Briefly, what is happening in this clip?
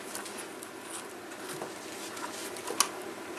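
Light handling noise.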